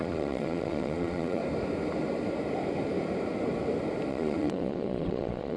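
Steady rushing of river water from a waterfall and rapids, with a slight change in tone about five seconds in.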